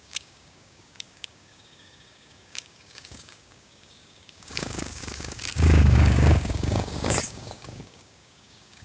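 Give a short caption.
A sparrow feeding at a plastic tube seed feeder: scattered light clicks and taps of pecking and claws, and a few faint chirps.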